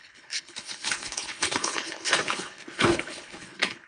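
Small plastic diamond-painting tools (tray and pen) being tipped out of their toolkit bag and set down on the plastic-covered canvas: irregular rustling, crinkling and light clicks, loudest about three seconds in.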